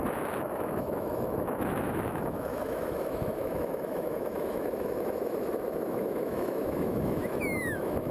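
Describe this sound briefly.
Skateboard wheels rolling fast downhill on asphalt, with heavy wind buffeting on the handheld camera's microphone, loud and steady.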